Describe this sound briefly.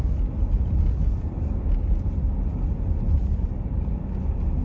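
Steady low rumble of a car's engine and tyres, heard from inside the cabin while it drives along a street.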